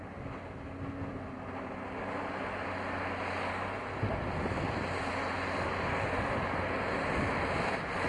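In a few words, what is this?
excavator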